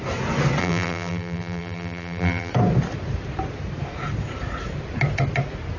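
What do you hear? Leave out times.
A steel frying pan and a metal kettle being shifted around on a wood-stove top.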